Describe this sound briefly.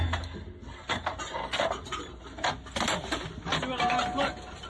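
A dozen or so irregular sharp knocks and clatters.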